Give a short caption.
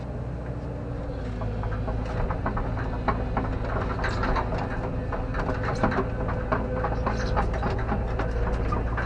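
JCB JS130 tracked excavator's diesel engine running steadily.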